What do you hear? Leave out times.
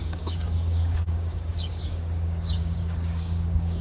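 Rubber grout float scooping grout from a plastic bucket and scraping it along cement tile edges.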